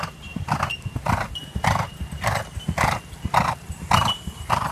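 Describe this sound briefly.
Horses cantering on a sand arena.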